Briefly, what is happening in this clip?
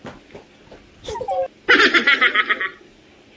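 A woman laughing: a few quiet vocal sounds.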